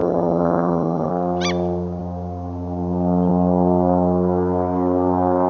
Empty field at Toppilansalmi, Oulu, Finland - Small plane flying above Hietasaari
Small plane flying above Hietasaari, Oulu on a calm May evening during sunset. Recorded with Zoom H5 with default X/Y capsule.
Manner-Suomi, Suomi, 16 May, ~22:00